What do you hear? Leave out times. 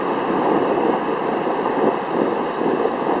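Ocean surf washing and breaking in the shallows.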